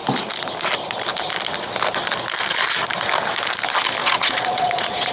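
Plastic cat-treat pouch crinkling and crackling in gloved hands as it is handled, in a dense run of irregular crackles.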